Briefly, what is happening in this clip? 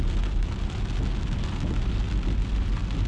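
Rain and wet-road noise from a car driving in the rain.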